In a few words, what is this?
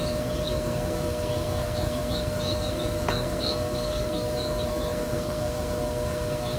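chick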